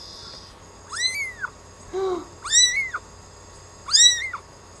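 A tiny kitten mewing: three high mews about a second and a half apart, each rising and falling in pitch, with a lower, shorter call between the first two.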